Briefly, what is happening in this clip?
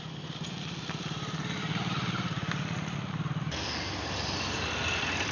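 Engine and road noise of a moving road vehicle, heard from on board.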